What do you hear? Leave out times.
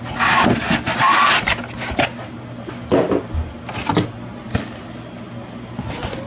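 Cardboard packaging being handled.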